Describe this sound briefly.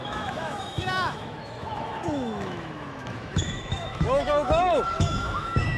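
A basketball bouncing on a concrete court, with sneakers squeaking in quick bursts as players run and cut.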